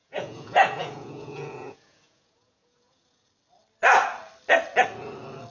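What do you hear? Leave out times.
A dog barking in two bursts.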